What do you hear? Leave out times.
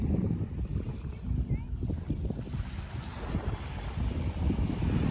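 Small waves washing onto a sandy shore.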